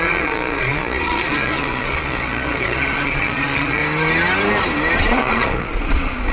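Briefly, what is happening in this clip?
Kawasaki JS550 stand-up jet ski's two-stroke engine running at speed, revving up and down again and again.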